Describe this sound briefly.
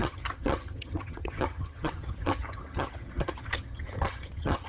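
Close-miked chewing of mianpi (wide cold wheat noodles) mixed with cucumber and carrot strips: a dense, continuous run of quick wet mouth clicks and smacks.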